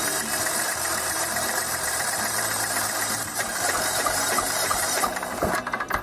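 Electric starter cranking a Kipor 186F single-cylinder air-cooled diesel with the decompressor held, a steady mechanical run that never catches and fires. The mechanic takes this for fuel not yet having reached the injector. The cranking stops about five and a half seconds in and the engine spins down in a few uneven beats.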